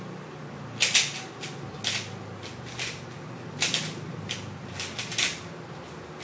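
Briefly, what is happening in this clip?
A Lubix-lubricated Dayan Guhong 3x3 speedcube being turned at full speed, a rapid plastic clicking and clacking in quick bursts.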